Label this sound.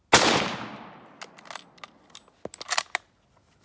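rifle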